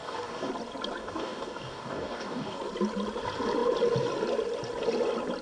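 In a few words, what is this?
scuba bubbles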